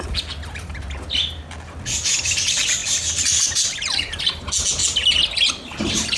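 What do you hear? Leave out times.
A flock of budgerigars chattering.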